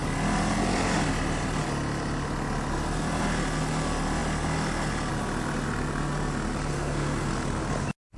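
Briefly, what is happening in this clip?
ATV engine running steadily under way, its note rising and falling a little with the throttle.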